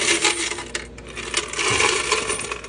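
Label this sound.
coins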